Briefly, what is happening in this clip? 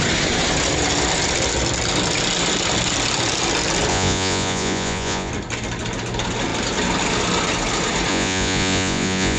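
1911 Ives No. 25 clockwork O gauge locomotive running on tinplate track: the wound-spring clockwork motor whirs and its gears rattle as the train runs.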